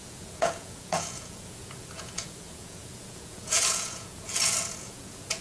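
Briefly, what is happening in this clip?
Scattered light clicks, knocks and small rattles of a Crosman Pumpmaster 760 air rifle being handled as its BBs are taken out, with a few brief rustling swishes between them.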